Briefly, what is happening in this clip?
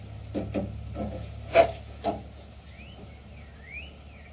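Scattered clicks, knocks and scrapes of long white rods being slid through drilled holes in a wooden beam. The sound is faint throughout.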